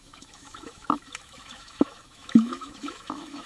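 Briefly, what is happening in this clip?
Pool water heard underwater: muffled bubbling and sloshing as a child in arm floats paddles and kicks.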